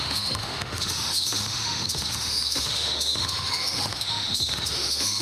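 Basketball being dribbled repeatedly on a hardwood gym floor.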